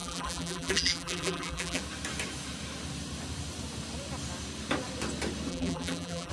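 Repair-shop noise: a steady low hum and hiss, with a few sharp knocks about half a second in and again near the end.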